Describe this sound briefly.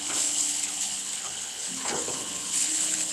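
Hamburger patties and hot dogs sizzling on a grill over an open fire, a steady hiss with a few faint clicks.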